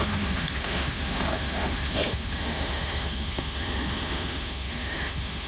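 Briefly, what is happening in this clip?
Meat and food sizzling steadily on a hot electric griddle, a constant frying hiss, with a few light clicks of utensils.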